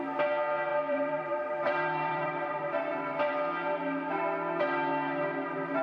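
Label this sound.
church bell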